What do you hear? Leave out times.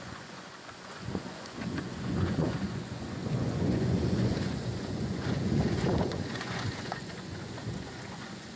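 Heavy rain of a violent thunderstorm falling steadily.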